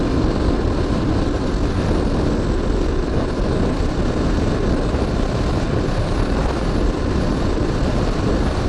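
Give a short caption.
Heavy wind noise on the microphone over the steady running of a KTM Duke motorcycle's engine at highway speed.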